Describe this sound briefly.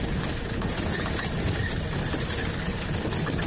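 Engine of an open military-style jeep running steadily while it drives along a rough dirt trail, with scattered short knocks and rattles over the bumps.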